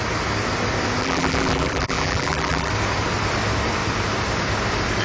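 Steady traffic noise in a jam on a wet road: a low engine hum under an even hiss of water and tyres, broken by a brief dropout about one and a half seconds in.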